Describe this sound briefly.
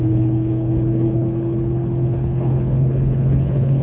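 Ram 1500's 5.7 Hemi V8, fitted with a cold air intake, heard from inside the cab: a quiet low run at light throttle.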